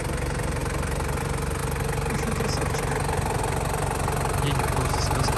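Toyota 1KZ-TE 3.0-litre four-cylinder turbo diesel idling steadily, a little louder near the end.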